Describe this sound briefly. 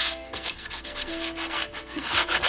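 A soft sanding block rubbed by hand over a primed motorcycle fairing in uneven back-and-forth strokes, each stroke a short hiss. This is block-sanding the primer to follow the part's contours before the next coat of primer.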